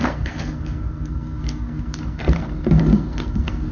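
Scattered light clicking and tapping over a steady low hum, with two louder knocks about two and a half seconds in.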